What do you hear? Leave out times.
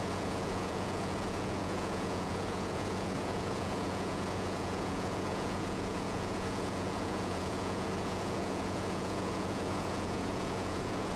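Heavy diesel farm machinery at a maize harvest, a forage harvester and tractors, running steadily: a constant loud engine drone with a dense rushing noise over it.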